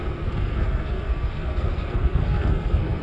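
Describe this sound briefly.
Wind rushing over the microphone of a camera on a moving gravel bike, a steady noise heaviest in the low end.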